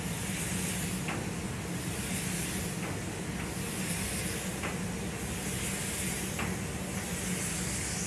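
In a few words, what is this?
spray gun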